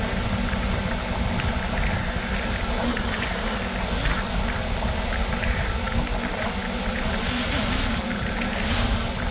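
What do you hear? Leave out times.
Five-inch FPV quadcopter's brushless motors (2702, 1950Kv) and propellers buzzing in flight, mixed with wind rush.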